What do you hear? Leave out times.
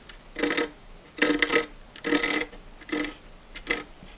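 Metal dividers and small tools handled against wood: a run of short clicks and knocks.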